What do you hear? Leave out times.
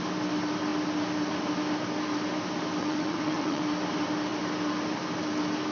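Large lathe running steadily as it turns a big metal flange for facing: a constant machine hum with two steady low tones over an even hiss.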